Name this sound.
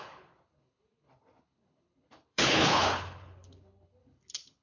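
revolver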